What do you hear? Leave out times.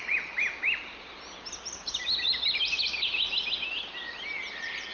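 Several songbirds singing at once.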